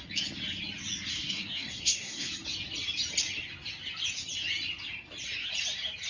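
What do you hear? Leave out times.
A flock of aviary lovebirds, Fischer's lovebirds among them, chirping continuously: a dense chatter of many short, high calls overlapping without a break.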